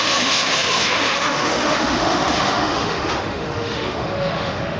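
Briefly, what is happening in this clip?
Kingtech K-210 model gas turbine of a large radio-controlled BAE Hawk jet making a fast pass.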